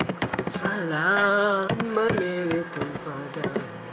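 Computer keyboard keys clicking in quick, irregular keystrokes as code is typed. Over the middle two seconds or so, a person's voice sings a few drawn-out, wavering notes.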